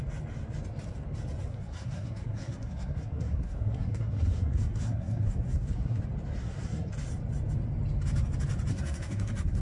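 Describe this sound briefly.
Flat watercolor brush stroking and dabbing paint onto paper in light, scratchy strokes, over a low steady rumble.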